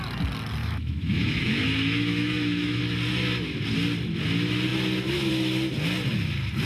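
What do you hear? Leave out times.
Mud-racing trucks running hard across a mud track, their engines revving at full throttle with the pitch repeatedly climbing and dropping, over the rush of spinning tires throwing mud. There are two long runs.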